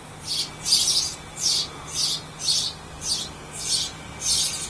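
A bird chirping over and over, short high chirps about twice a second, over a faint steady low hum.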